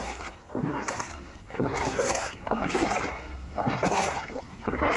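Shallow sea water splashing and lapping in short surges, about one a second, over a low steady rumble.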